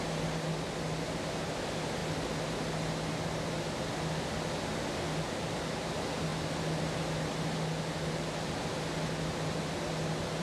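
Steady rushing background noise with a constant low hum that drops out for about a second, roughly five and a half seconds in.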